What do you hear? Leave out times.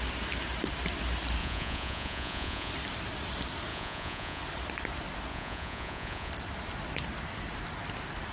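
Rain falling.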